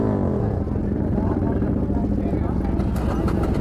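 Large motorcycle engine idling with a deep rumble, its revs falling back in the first half second, with crowd chatter over it.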